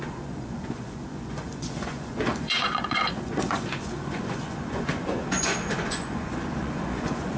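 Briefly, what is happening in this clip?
Metal hand tools clinking against each other and on a steel workbench: a few short, ringing metallic clinks.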